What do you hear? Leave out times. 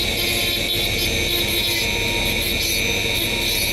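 Handheld rotary tool running with a steady high-pitched whine, its small round burr grinding away at a piece of XPS foam to thin it down, with short irregular scratching whenever the bit bites in.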